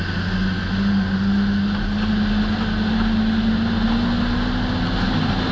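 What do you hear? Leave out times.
Turbocharged snowmobile engine of a 2008 Polaris Dragon Turbo, under way on a groomed trail.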